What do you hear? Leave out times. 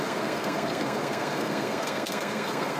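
Steady engine and tyre noise heard inside a moving car's cabin. A few sharp clicks stand out.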